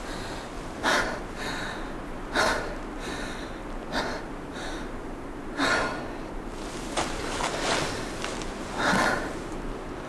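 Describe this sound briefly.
A person breathing hard after running.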